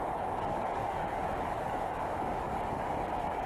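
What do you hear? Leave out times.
Steady rush of airflow over the camera microphone of a paraglider in flight. The wind noise is even and dull, with little high hiss, and there are no separate knocks or tones.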